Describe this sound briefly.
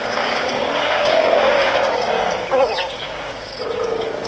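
Birds calling.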